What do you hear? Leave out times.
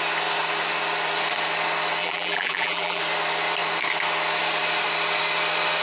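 Steady whir of a 3D printer's cooling fans with a faint hum, under scattered light clicks and taps of a hard plastic printed part being handled and flexed.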